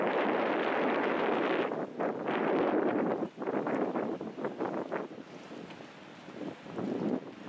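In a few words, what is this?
wind noise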